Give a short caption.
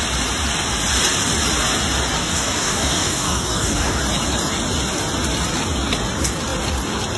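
Wind buffeting the phone's microphone in a steady breeze, with the babble of passers-by underneath.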